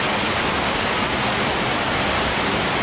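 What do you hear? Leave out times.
Small mountain stream rushing steadily over a rocky cascade into a pool, a loud, even roar of water.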